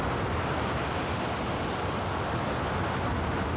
Sasino, at the beach - wind surge
high waves blasting on the shore, pleasant wind gusts accompanying